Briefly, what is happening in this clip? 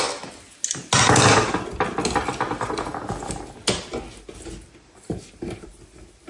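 Electrical wires being pulled and rearranged by hand in a wall outlet box: scattered small clicks and scrapes.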